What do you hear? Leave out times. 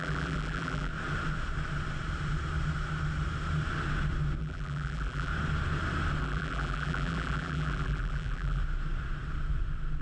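Toyota 86's 2.0-litre flat-four engine running hard under load, heard in a string of edited clips.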